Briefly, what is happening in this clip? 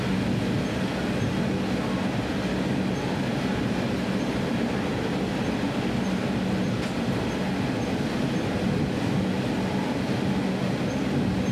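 Diesel railcar heard from inside the cab while running in a tunnel.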